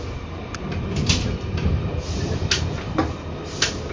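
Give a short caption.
Children's railway passenger carriage in motion, heard from inside: a steady low rumble of the running train, with irregular sharp clicks and knocks from the wheels and the carriage.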